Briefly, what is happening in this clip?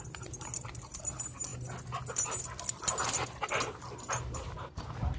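Dogs panting close to the microphone in a string of quick breaths.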